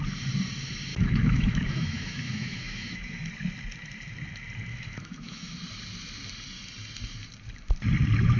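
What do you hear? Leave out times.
Underwater scuba breathing.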